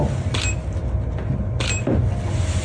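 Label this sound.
camera shutter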